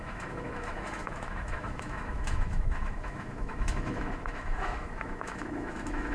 rusty gate to faro road, wind SW 12 km/h, ZOOM F!, XYH-6 cap
One of the countless cattle fence gates. Two wings, Heavy, rusty, noisy.
Provincia de Tierra del Fuego, Región de Magallanes y de la Antártica Chilena, Chile